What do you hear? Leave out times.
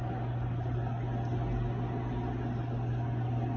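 Steady low machine hum with a faint even hiss over it, holding level throughout.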